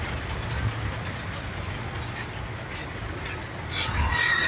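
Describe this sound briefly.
Jammed road traffic: the engines of buses, cars and trucks run in a steady low rumble.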